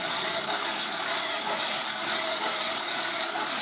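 Hand-cranked fan blower on a mud cookstove running steadily, a loud rush of air with a faint steady whine, forcing air into the fire.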